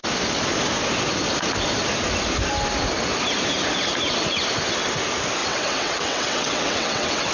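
Steady outdoor background hiss with a thin, high insect drone that breaks off and resumes several times, and a few faint clicks.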